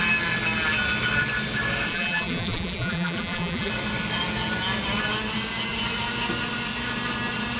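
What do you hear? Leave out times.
Flex-shaft rotary grinder spinning a bit inside the exhaust port of an aluminium LS cylinder head, grinding the rough bumps out of the port.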